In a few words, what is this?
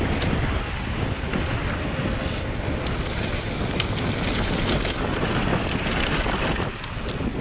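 mountain bike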